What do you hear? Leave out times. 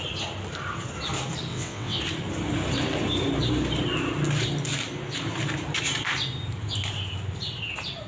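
Birds chirping again and again in the background over a low rumble.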